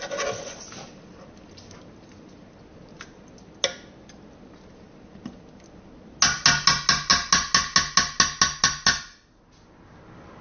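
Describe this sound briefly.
Metal serving fork clinking and scraping against the pot of a Ninja cooker.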